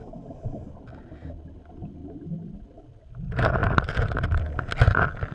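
Scuba regulator exhaust bubbles heard through an underwater camera housing over a low water rumble. A long burst of bubbling and crackling comes about three and a half seconds in, and the sound cuts off suddenly near the end.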